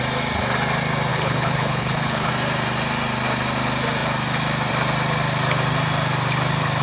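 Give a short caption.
Mini tiller's small single-cylinder petrol engine running steadily under load as the rotary tines churn through soil.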